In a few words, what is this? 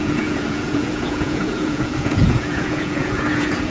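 ambient hum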